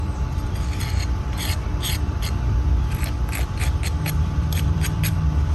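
Small metal hand trowel scraping and digging through coarse, mulch-like potting soil in a small wooden bonsai pot. It makes a run of short, irregular scratchy scrapes, about two or three a second, that start about half a second in and stop shortly before the end.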